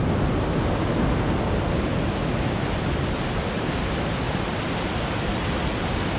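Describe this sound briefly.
Steady rush of whitewater from a mountain creek cascading through a rocky gorge.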